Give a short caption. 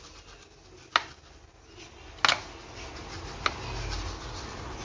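Yeast being sifted through a plastic sieve over a bowl of batter.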